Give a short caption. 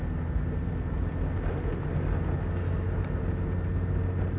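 Car engine and road noise heard from inside the moving car's cabin: a steady low rumble.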